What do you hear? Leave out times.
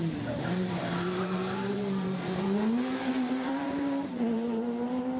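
Fiat Punto 1600 rally car's four-cylinder engine revving hard through a tight turn.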